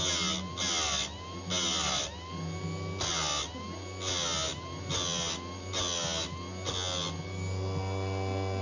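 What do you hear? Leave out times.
Electric chainsaw chain grinder.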